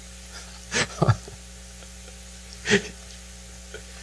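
A few brief breathy puffs from a man at a microphone, about one second and three seconds in, over a low steady hum.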